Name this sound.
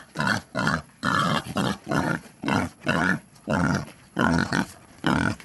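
pig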